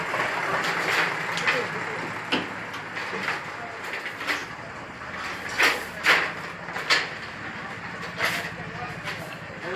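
Semi-automatic chain link fence machine running with a steady hum, while the formed wire links clink and rattle against each other and the table in several sharp metallic clicks, loudest around five and a half to six and a half seconds in.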